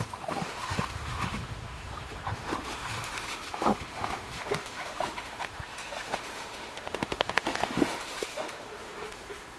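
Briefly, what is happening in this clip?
A dog splashing through a shallow stream, over water trickling across stones.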